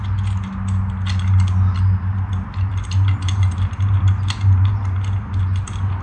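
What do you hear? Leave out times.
Irregular metallic clicks and clinks of a highway-peg bracket and its bolts being worked into place on a motorcycle frame, over a low hum that swells and fades.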